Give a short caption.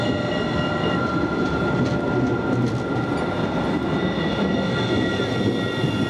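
Rotterdam RET city tram passing close by on curved street track: a steady rolling rumble that grows louder as it nears, with several high steady squealing tones from the wheels on the curve.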